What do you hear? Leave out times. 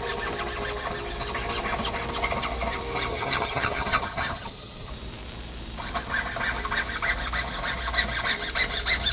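Jeweller's saw cutting through thin metal sheet by hand: quick, steady rasping back-and-forth strokes.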